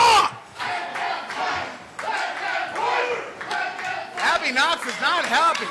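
Small wrestling crowd shouting and yelling, several voices overlapping, with a loud shout right at the start and a run of rising-and-falling yells in the second half.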